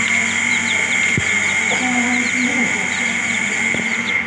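Aseel chicks peeping over and over in short, falling chirps, while the hen clucks low about one and a half seconds in. A sharp click comes about a second in, and a steady high-pitched tone runs underneath.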